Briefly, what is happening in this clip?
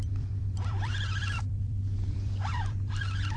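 Spinning reel being cranked against a hooked sea bass.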